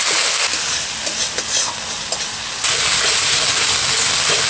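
Spice paste sizzling in hot oil in a kadai while being stirred, with small scraping clicks, as the masala is fried down. The sizzle drops away sharply a little under a second in and comes back loud about three seconds in.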